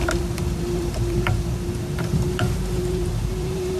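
A few faint, sharp clicks about a second apart as the TRIP button on the Jaguar XF's indicator stalk is pressed repeatedly, over a low steady hum.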